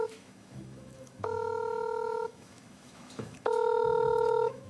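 Smartphone on speaker playing the ringing tone of an outgoing call while it waits to be answered. One steady beep ends just after the start, then two more follow. Each lasts about a second, with a little over a second of quiet between them.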